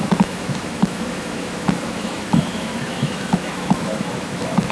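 Plastic action figures tapped and shuffled by hand across a pool-table top, making irregular soft knocks about two a second over a steady low electrical hum.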